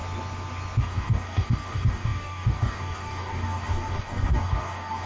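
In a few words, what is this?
keyboard typing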